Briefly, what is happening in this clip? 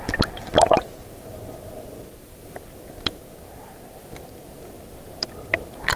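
Underwater sound picked up through an action camera's waterproof housing.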